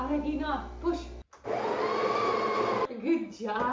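Built-in grinder of an espresso machine running for about a second and a half, grinding coffee beans. It starts sharply about halfway through and cuts off suddenly, between voices.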